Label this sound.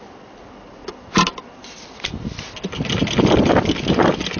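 sewing machine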